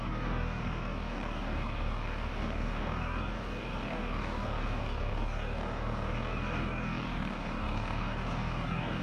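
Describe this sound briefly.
A 1983 Fendt Farmer 309 LS tractor's 4.2-litre four-cylinder diesel engine idling steadily, with a faint whine that drifts slightly in pitch above the engine note.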